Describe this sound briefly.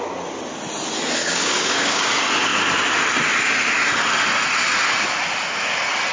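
An off-road SUV drives past close by on a wet, snowy dirt track: its engine runs under load and its tyres churn through slush and mud.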